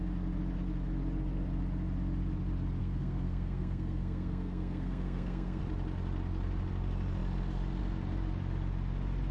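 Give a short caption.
Steady low engine hum from a parked delivery lorry left running, over general street noise.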